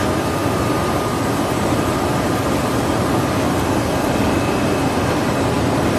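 Steady mechanical din of a kitchen towel roll production line running: conveyors and packing machinery, with a faint steady high whine over the noise.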